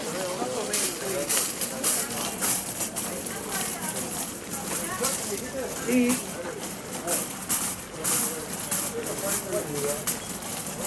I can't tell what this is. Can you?
Soundscapes > Urban
Carrito percusion Feria de Salto Montevideo
A cart that moves fruits and vegetables at the Feria de Salto local market. A vibrant open-air market where you can find everything from fresh produce to antiques, reflecting the local culture and traditions. Recorded with a Tascam DR 03.
street, uruguay, people, montevideo, percussion, market, urban